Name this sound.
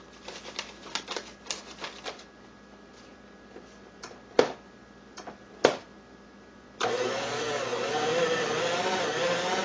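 paper shredder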